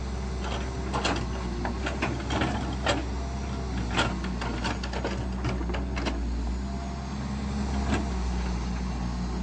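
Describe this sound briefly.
Heavy engine running steadily with a low hum, with irregular clanks and knocks over it.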